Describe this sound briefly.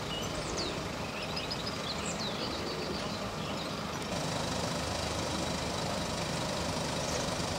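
Idling vehicle engine, a steady low rumble.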